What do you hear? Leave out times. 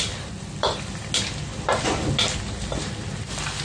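Cubes of pork belly frying in oil in a metal wok.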